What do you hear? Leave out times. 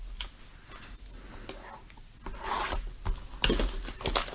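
A sealed trading card box and its gold foil pack being torn open by hand.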